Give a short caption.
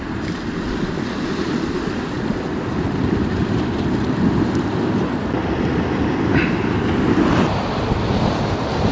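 Wind buffeting the microphone over the steady wash of sea waves on the shore.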